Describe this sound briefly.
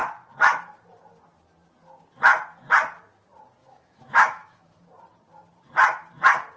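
Dog barking repeatedly.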